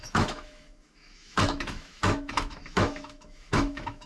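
Four-armed Wing Chun wooden dummy struck by hand and forearm: sharp knocks, each with a short ringing tone from the dummy's arms and trunk. About five strikes, under a second apart after a longer gap near the start.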